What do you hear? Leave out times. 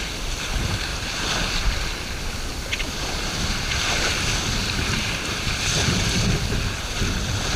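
Water rushing and splashing along the hull of a Mascot 28 sailboat under sail.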